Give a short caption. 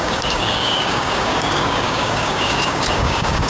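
Outdoor ambience.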